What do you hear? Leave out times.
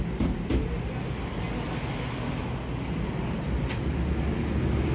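Road traffic going by: a steady low rumble of passing cars that swells and fades.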